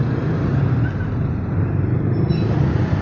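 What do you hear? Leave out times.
Motor vehicle engines running in nearby street traffic, a steady low hum throughout.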